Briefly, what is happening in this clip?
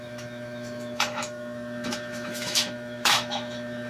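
A handful of sharp, irregular clicks and snaps from stiff wicker spokes being handled and trimmed around the edge of a woven tray base.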